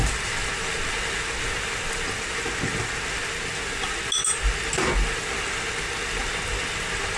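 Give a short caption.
Minced chicken in tomato-and-spice gravy sizzling and simmering in a nonstick frying pan on a lowered flame.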